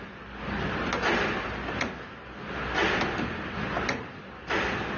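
Wire-forming machine repeating its cycle: a noisy rush about every two seconds, with sharp clicks from the tooling in between.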